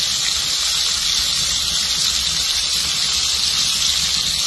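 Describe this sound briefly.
Bone-in beef shanks searing in a hot cast-iron skillet.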